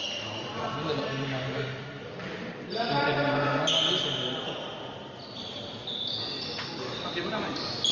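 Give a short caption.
Doubles badminton rally in an echoing indoor hall.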